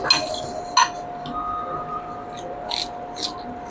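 Eating with a metal spoon: two sharp clinks of the spoon, the first the loudest, followed by soft chewing and mouth noises, over a faint steady hum.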